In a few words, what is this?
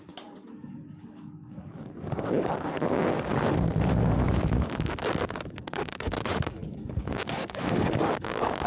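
handling noise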